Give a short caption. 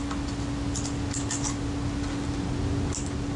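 Scalpel blade prising the leatherette covering off a Kodak Retinette II camera body: irregular small ticks and scrapes over a steady low hum.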